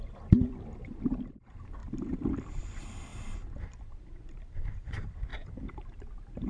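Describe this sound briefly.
Scuba diver breathing on an open-circuit regulator underwater: irregular bursts of exhaled bubbles.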